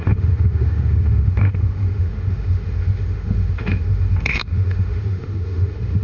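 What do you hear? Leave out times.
Jeep Cherokee XJ crawling slowly over a forest trail, heard from beneath the chassis: a steady low rumble of engine and drivetrain, with tyres rolling over leaves and sticks.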